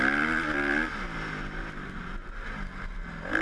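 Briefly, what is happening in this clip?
Honda CRF250R dirt bike's single-cylinder four-stroke engine revving up and down over and over as the rider works the throttle and gears along a dirt track.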